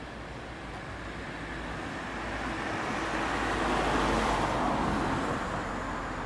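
A road vehicle passing by, its noise swelling to its loudest about four seconds in and then fading away.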